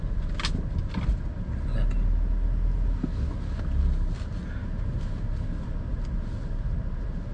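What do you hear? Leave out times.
Car running and pulling away slowly, heard from inside the cabin with the driver's window open.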